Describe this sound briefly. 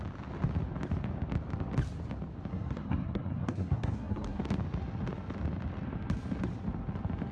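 Large fireworks display: a dense, unbroken barrage of bangs and crackles from many shells bursting at once.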